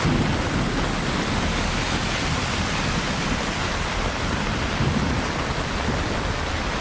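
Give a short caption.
Heavy rain falling steadily on pavement and streets, a dense, even hiss.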